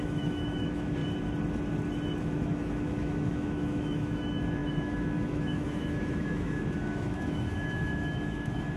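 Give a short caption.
Vertical ring die wood pellet mill running steadily under load, a loud even machine noise with a low hum and a high whine, a fainter higher whine coming and going, while pellets pour from its chute into a steel wheelbarrow.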